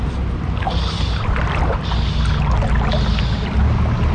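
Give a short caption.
Wind noise rumbling on a GoPro microphone over the steady rush of a shallow, rocky mountain stream.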